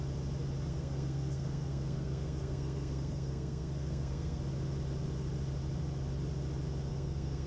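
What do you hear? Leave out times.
Helicopter in flight heard from inside the cabin: a loud, steady drone with a deep, unchanging hum.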